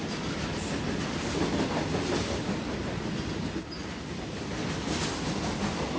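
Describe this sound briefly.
Indian Railways covered bogie freight wagons (BCNAM/BCNM) running past close by at speed without stopping: a steady rumble of wheels on rail broken by frequent sharp clicks and clatter as the wheels cross rail joints.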